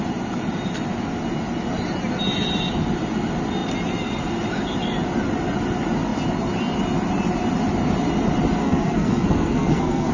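Steady low rumble of an Indian Railways WAP-7 electric locomotive as it is coupled to the train's coaches, gradually growing louder.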